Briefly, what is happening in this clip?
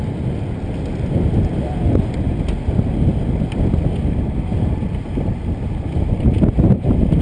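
Loud wind rush buffeting the microphone of an action camera on a moving road bike, swelling and fading as the rider's speed and the air change.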